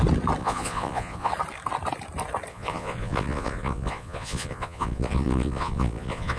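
Hooves of two horses walking on a dirt and gravel track: an irregular, overlapping clip-clop of many short hoof strikes.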